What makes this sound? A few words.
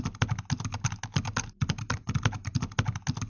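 keyboard typing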